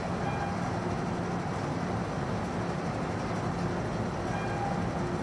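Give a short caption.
MTR Island Line M-Train standing at the platform with its doors shut, its onboard equipment giving a steady hum with a low drone that comes and goes.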